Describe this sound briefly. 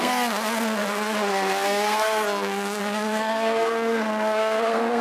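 Rally cars driven hard on gravel stages: engines revving up and dropping back with each gear change as the cars pass.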